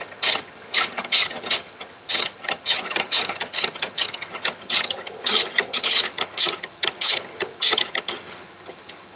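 Hand ratchet clicking in repeated short strokes, about two to three a second, as a fastener on the car's coolant filter hose is worked loose. The strokes stop about nine seconds in.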